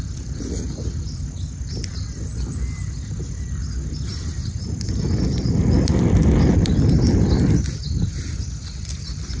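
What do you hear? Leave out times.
A person blowing long breaths into a smouldering tinder bundle to coax a bow-drill ember into flame.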